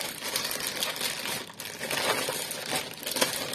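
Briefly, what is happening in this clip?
Polyethylene mailer bag and the clear plastic wrapping of the items inside it rustling and crinkling as hands rummage in the bag and pull the contents out, with many small irregular crackles throughout.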